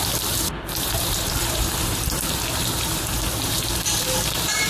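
Rice and vegetables frying in a small iron kadai over a live flame, a steady sizzling hiss as they are stirred with a spoon, with a few light clicks of the spoon.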